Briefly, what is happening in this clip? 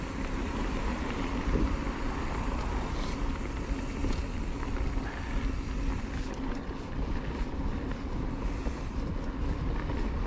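On-One Scandal hardtail mountain bike rolling over a dirt trail: steady tyre and drivetrain noise with scattered knocks and rattles from bumps, and a deep wind rumble on the action camera's foam-covered microphone.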